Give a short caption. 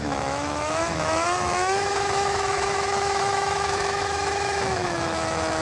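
Motorcycle engine held at high revs during a burnout, with the rear tyre spinning and hissing.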